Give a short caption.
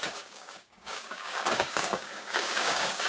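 Plastic protective wrapping crinkling and crackling in irregular bursts as it is handled and cut away with scissors.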